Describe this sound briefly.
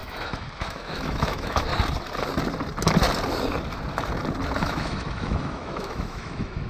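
Mountain bike descending a rocky dirt trail: wind rushing over the microphone, tyres rolling over dirt and stone, and the bike rattling over bumps with frequent sharp knocks.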